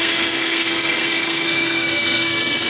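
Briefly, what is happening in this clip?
Benchtop drill press running steadily with a large hole saw cutting into a softwood block.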